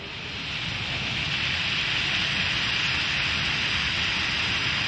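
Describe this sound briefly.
Fountain jets spraying and splashing back into the pool.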